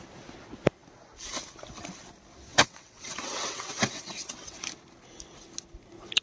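Short-handled hoe digging into dry soil and roots to open a rat's burrow: four sharp strikes, the loudest about two and a half seconds in, with loose earth scraping and crumbling between them.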